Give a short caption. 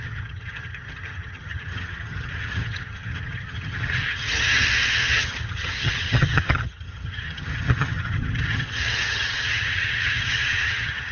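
Air rushing over the camera's microphone under an open parachute canopy, rising and falling in strength.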